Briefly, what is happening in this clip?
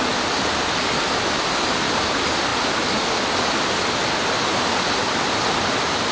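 Mountain stream running over rocks: a steady, unbroken rush of water.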